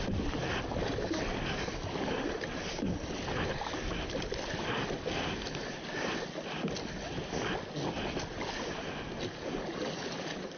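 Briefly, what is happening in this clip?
River water rushing and splashing around a kayak in rough water, with a sharp paddle splash now and then. Wind noise on the microphone.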